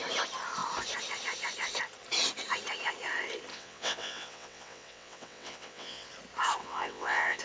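People whispering in hushed voices, a few short phrases with pauses between them.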